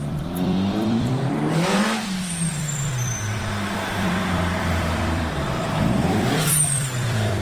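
Nissan S13 hatchback drift car being driven down the street, its engine revving up and dropping back twice as it goes past.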